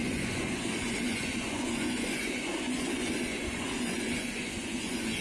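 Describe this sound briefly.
Locomotive-hauled passenger train passing at speed.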